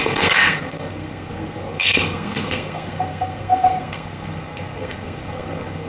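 Small clear plastic packaging crinkling and rustling in the hands, in a flurry at the start and a sharper burst about two seconds in, followed by a few faint clicks.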